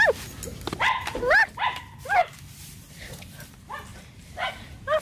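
A pet animal giving a string of short, high calls, each rising and then falling in pitch: several in quick succession, then a few more spaced out near the end.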